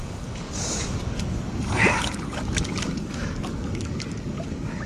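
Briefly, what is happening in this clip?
Shallow seawater lapping and trickling over lava rock in a tide pool, over a steady low rumble. A few small splashes and clicks break in.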